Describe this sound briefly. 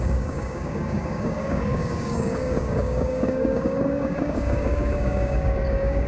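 Caterpillar 953K track loader at work: a steady diesel rumble with a whine that wavers slightly in pitch.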